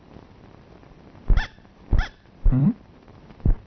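Four short barks, about a second apart.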